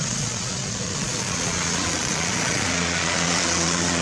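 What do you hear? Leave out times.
A road vehicle's engine running loudly.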